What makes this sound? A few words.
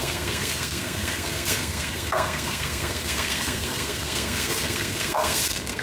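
eggs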